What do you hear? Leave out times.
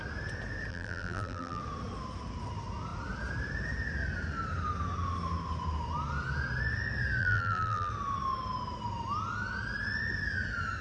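Emergency vehicle siren on a wail setting.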